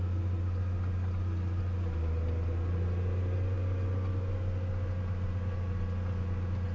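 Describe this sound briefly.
Tractor engine running steadily, heard from inside the cab as a loud, even drone.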